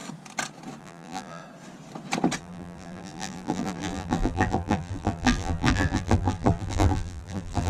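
A new Mud-N-Wheels Torque Series rear differential being worked by hand into its mount on a Can-Am Outlander's frame: an irregular run of metal clicks, clinks and knocks as the housing shifts against the frame and shaft. The knocks come thicker in the second half, over a low rumble.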